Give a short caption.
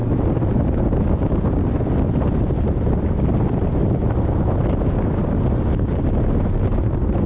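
Heavy, steady wind buffeting on the microphone of a Porsche 718 Boxster GTS lapping a race track at speed, with the car's running noise beneath it.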